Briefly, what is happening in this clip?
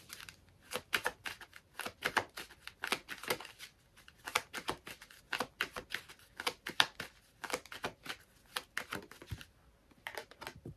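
Tarot cards being shuffled and handled in the hands.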